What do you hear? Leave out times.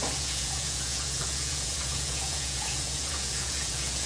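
Kitchen tap running steadily as hands are washed under it.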